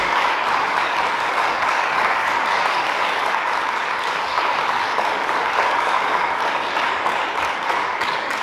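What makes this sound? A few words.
audience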